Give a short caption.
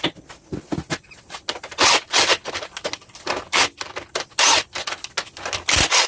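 Irregular metallic clinks and scrapes of a socket, bolts and the drive flange being worked off a Land Rover Series front hub, one early clink ringing briefly.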